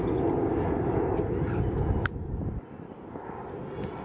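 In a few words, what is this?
children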